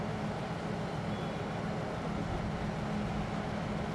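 Steady engine drone with a constant low hum, holding the same level throughout.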